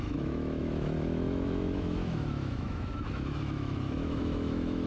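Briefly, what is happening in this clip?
Race quad's engine running hard, its pitch climbing and dropping again and again as the throttle is worked over rough desert ground.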